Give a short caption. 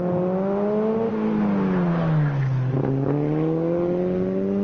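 Open-wheel formula racing car's engine accelerating through a slalom.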